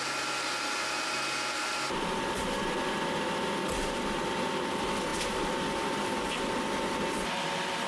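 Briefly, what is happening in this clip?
A steady machine hum and whir.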